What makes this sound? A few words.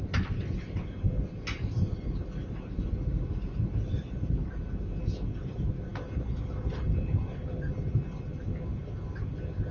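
airplane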